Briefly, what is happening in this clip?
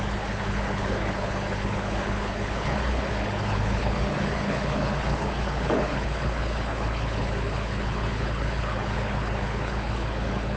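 BMW X5 M's twin-turbo V8 running steadily at low revs while the SUV is backed down off its ramps after an oil change, a constant low hum and rumble.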